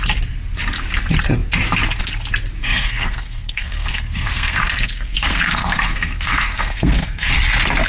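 A bare hand squishing and mixing cubed chicken breast through a thick yogurt marinade in a bowl, making an irregular run of wet squelches.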